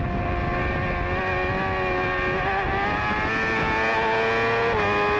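Yamaha middleweight race motorcycle's engine running hard at high revs, heard from its own onboard camera with wind rush. The pitch climbs steadily, drops suddenly about four and a half seconds in, and starts climbing again.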